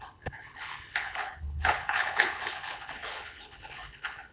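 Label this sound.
pencil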